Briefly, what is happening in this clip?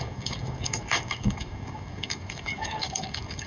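Thin plastic packet crinkling and crackling as soft clay is squeezed out of it, with irregular small clicks.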